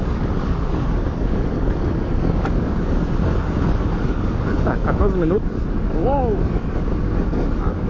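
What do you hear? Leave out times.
Kawasaki Versys 650 parallel-twin engine running steadily at highway cruising speed, with a constant rush of wind on the helmet-mounted microphone.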